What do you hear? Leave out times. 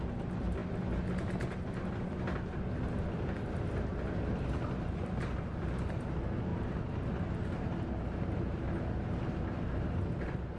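Scania K280UB bus with its 9.3-litre five-cylinder Scania DC9 diesel running under way, heard from on board: a steady low engine note mixed with road rumble and scattered short rattles.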